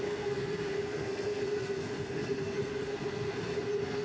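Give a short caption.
Long freight train running along the line, heard from beside the moving wagons: a steady, loud running noise of wheels on rails with a constant tone held through it.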